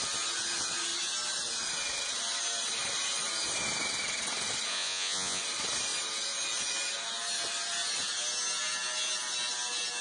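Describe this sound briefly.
Electric angle grinder with a wire brush, running against the sheet steel of a car body panel to strip rust and paint. It makes a steady, loud scratching noise with a motor whine under it.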